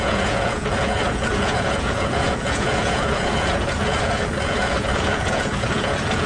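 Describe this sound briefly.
Shay geared steam locomotive SL-31 running at speed, heard right at its truck: the exposed bevel gears on the wheel meshing and the wheels rolling on the rails make a loud, steady mechanical churning.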